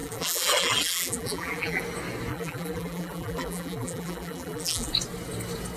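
Close-up eating sounds of mansaf eaten by hand: two loud, short wet mouth noises near the start as a mouthful of jameed-soaked rice and lamb goes in, then soft clicks of chewing.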